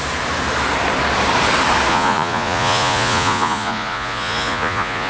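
Road traffic at an intersection: cars driving past with a steady low engine hum and tyre noise that swells as vehicles go by.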